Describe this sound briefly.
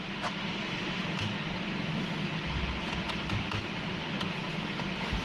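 Irregular light clicks and taps of fingernails and a small tool on the plastic underside of a laptop, over a steady low hum.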